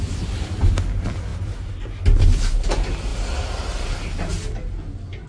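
Passenger lift cab after a floor button is pressed: a knock about half a second in and a louder thump about two seconds in, over a steady low rumble, as the doors shut and the car sets off.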